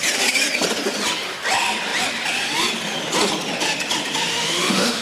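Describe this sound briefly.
Electric motors of radio-controlled monster trucks whining, rising and falling in pitch as the throttle is worked.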